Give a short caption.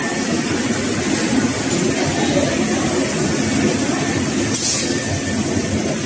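A 12 kW radio-frequency belt-cleat welding machine running: a steady low hum throughout, with a thin high whine that comes and goes.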